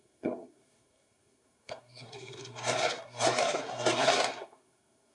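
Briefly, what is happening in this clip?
Electric domestic sewing machine stitching through cotton fabric.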